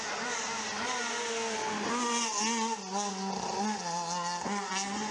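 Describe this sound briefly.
Renault Clio rally car at full throttle as it approaches and passes close by; the engine note climbs and drops back several times with quick gear changes.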